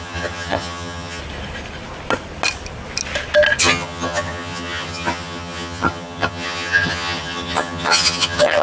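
Sharp, irregularly spaced knocks and clinks of a wooden baton striking the spine of a fixed-blade knife driven into a stick of firewood, splitting it into kindling.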